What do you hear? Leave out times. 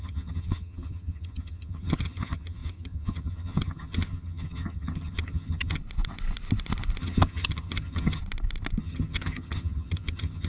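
Mountain bike descending rough, muddy singletrack: a dense, irregular clatter of knocks and rattles from the bike over bumps and roots, over steady tyre noise on dirt.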